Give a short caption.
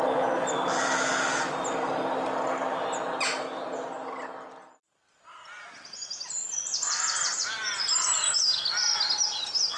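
Birds calling.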